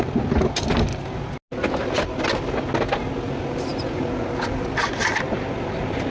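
Clicks, knocks and rattles from the covers and parts of a Xerox 5855 copier's finisher being handled and taken off, over a steady background hum. The sound breaks off for a moment about a second in and cuts out near the end.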